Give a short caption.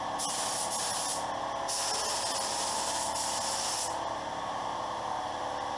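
Pro-Tek 4000 HVLP gravity-feed spray gun hissing as it sprays clear coat.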